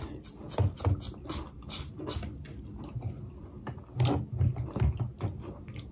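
Close-up eating sounds: a plastic spoon scraping and clicking in a plastic cup of cookies and cream pudding, with mouth sounds of chewing. There is a string of irregular short clicks, with a few soft knocks about four to five seconds in.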